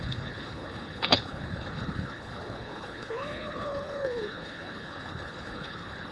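A cat gives a single meow about a second long, a few seconds in, rising at the start and falling away at the end, during a fight between a Scottish Fold kitten and a Singapura cat. About a second in there is one sharp click, louder than the meow.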